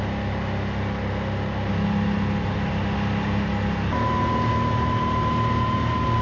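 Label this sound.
boat engine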